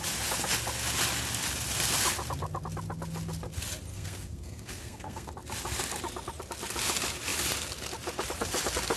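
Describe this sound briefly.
Domestic hen scratching and burrowing in a pile of dry oak leaves, the leaves rustling and crackling all through, with the hen clucking low as she digs.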